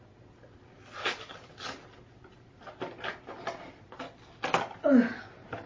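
Cardboard test-kit box being opened by hand: a series of sharp, irregular rips and crinkles of card and wrapping.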